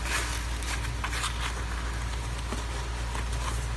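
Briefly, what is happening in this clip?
Soft rustling and light clicks of a knit Yeezy Boost 350 sneaker being flexed and turned in the hands.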